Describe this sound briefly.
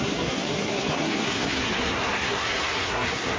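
Motorcycles racing round the vertical wall of a wall-of-death drum, their engines running loud and continuous, with the engine note shifting as they circle and a rapid crackle.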